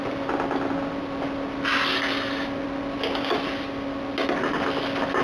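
Chia seeds spooned into plastic water bottles: a short rattle of seeds pouring about two seconds in, then several light clicks and taps of the spoon against the bottles.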